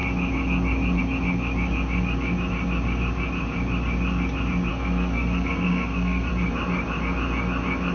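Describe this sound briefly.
Japanese tree frogs calling in a chorus, a fast steady run of short, high croaks, with a steady low hum underneath.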